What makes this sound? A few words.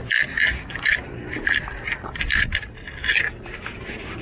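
clinking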